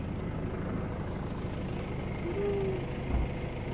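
Pickup truck engine idling steadily, with a low thump a little after three seconds in.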